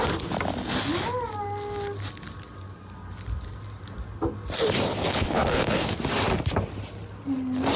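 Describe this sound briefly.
Rustling, scraping and knocks of a phone being handled and slid about over carpet and bedding, close to the microphone.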